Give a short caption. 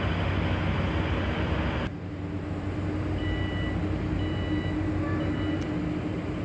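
Heavy construction machinery at a foundation site running steadily, a continuous low rumble with a strong hum.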